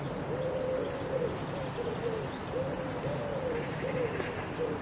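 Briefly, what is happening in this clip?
Birds calling: a long run of low, repeated cooing notes, with faint higher chirps scattered through.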